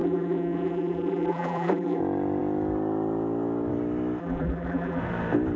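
Small moped engine revving in long rising pulls under throttle, its pitch dropping sharply about a second in and again about four seconds in as the throttle is eased, then climbing again, with a rougher rumble underneath near the end.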